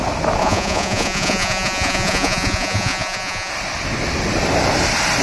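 Wind-driven waves breaking and washing onto the shore, with strong gusting wind buffeting the microphone in a steady low rumble.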